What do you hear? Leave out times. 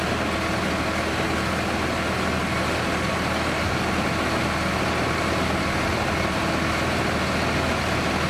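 Steady drone of parked fire engines' diesel engines idling.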